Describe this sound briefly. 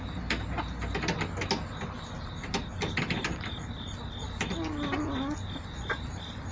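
Backyard hens moving about a coop: scattered light clicks and scratches.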